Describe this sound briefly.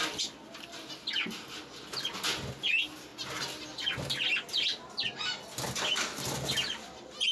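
Small caged pet birds fluttering and flapping their wings against the wire, with repeated short chirps throughout. Cage wire and plastic food cups knock now and then as feed is put into the cages.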